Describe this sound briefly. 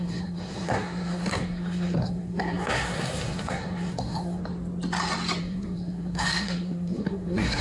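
Wire whisk stirring liquid batter in a large stainless steel mixing bowl: irregular scrapes and light clinks of the wires against the metal. A steady low hum runs underneath.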